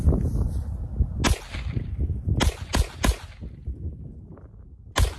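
Glock 17 9mm pistol fired five times: a single shot about a second in, three quick shots in a row, then one last shot near the end, each with a short echo.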